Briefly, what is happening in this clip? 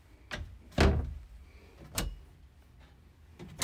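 Wooden cabinet doors being swung open and shut: a handful of knocks and thuds.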